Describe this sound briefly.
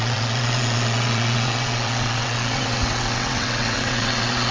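A steady low mechanical hum, holding an even pitch and level throughout, over light outdoor background noise.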